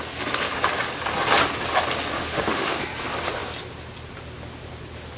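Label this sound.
fabric rustling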